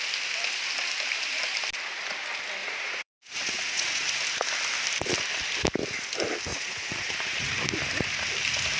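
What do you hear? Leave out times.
A steady hiss of outdoor noise, much like rain.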